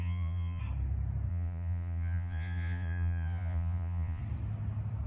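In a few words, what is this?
rooster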